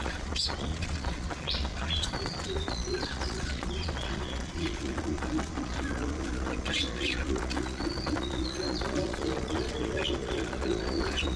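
A flock of budgerigars chirping and chattering in short, high calls, with a few sharp clicks. About halfway through, a low call starts pulsing several times a second and keeps on, over a steady low hum.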